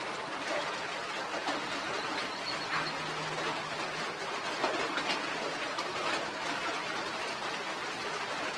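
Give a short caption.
Outdoor background.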